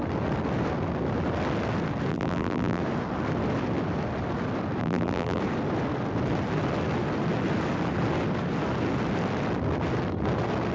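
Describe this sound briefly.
Steady wind buffeting the microphone on a moving motor scooter, a dense rush with no clear engine note above it.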